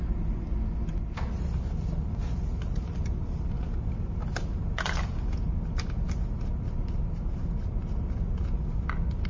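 Light metallic clicks and clinks of hand tools on a battery terminal clamp as it is worked loose, the sharpest cluster about four and a half seconds in. The terminal is dirty and corroded, and it hampers starting. A steady low rumble runs underneath.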